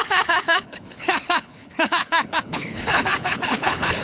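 Young boys' voices laughing heartily in several bouts of short, quickly repeated "ha-ha" syllables.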